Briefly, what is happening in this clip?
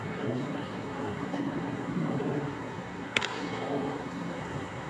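Open-air background noise on a ball field, with a few faint clicks.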